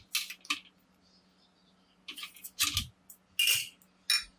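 Metal tongs clinking against a wire cooking rack as a rack of pork ribs is turned over. About six sharp clinks, with a dull thump just before the middle as the ribs are set down on the rack.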